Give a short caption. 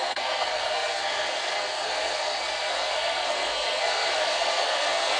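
P-SB7 spirit box switched on, giving a steady hiss of radio static as it sweeps the radio band.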